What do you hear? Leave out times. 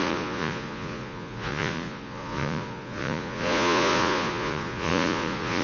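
Monster truck engine revving hard again and again, its pitch rising and falling as the truck accelerates, turns and lifts its front wheels.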